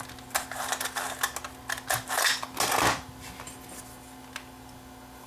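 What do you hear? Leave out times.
Metal cassette compartment of a Sony CCD-TRV128 Hi8 camcorder worked by hand, giving irregular clicks, snaps and small rattles as it is pushed open and shut to test a lid that sometimes won't close fully.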